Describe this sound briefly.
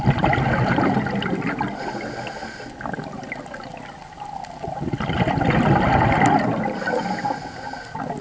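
A scuba diver breathing through a regulator underwater.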